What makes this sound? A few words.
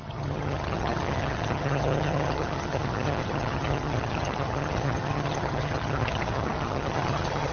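wind and water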